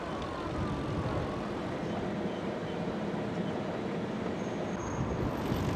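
Steady road rumble and hiss from a moving vehicle, with one short knock near the end.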